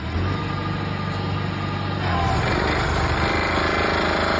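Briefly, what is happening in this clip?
Tractor engine running steadily.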